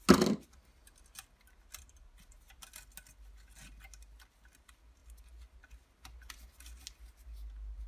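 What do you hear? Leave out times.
Small metallic clicks and scrapes from pliers and fingers working the carbon brush holders out of a vacuum cleaner's brushed motor.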